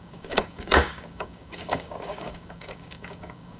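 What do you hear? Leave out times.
Plastic clicks and light rattles of a headlight bulb's wiring, connector and anti-flicker module being handled and pushed down inside a pickup truck's plastic headlight housing.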